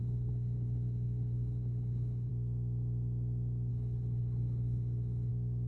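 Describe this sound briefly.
Steady electrical hum with a stack of overtones, unchanging throughout.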